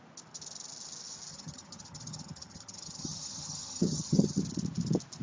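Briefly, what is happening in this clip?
Rattlesnake rattling its tail, a defensive warning.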